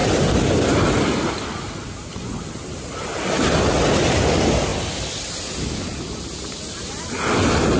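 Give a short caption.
Waves breaking on a beach.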